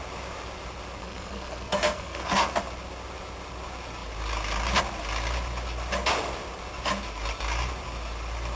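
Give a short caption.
Bantam cable backhoe's engine running steadily under load as it digs.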